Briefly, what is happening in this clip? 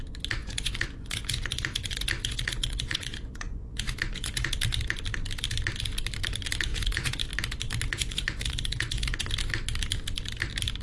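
Fast continuous typing on a custom mechanical keyboard: a Qneko with polycarbonate case, aluminium plate on a 40A gummy O-ring mount, lubed linear Cherry MX Red switches and GMK doubleshot ABS keycaps.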